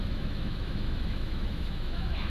Station square, Traffic sound, The train passes through
Tongluo Township, Miaoli County, Taiwan, 16 February